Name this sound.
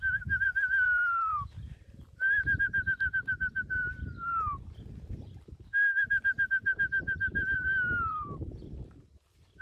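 whistle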